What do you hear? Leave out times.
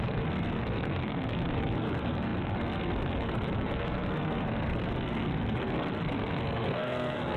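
Radio-controlled model Sopwith Camel in flight, heard from its onboard camera: a loud, harsh, even rush of engine, propeller and airflow noise.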